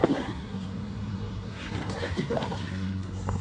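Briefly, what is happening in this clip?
A hooked brook trout splashing and thrashing at the surface while a spinning reel is cranked in, heard as irregular short splashy knocks over a steady low hum.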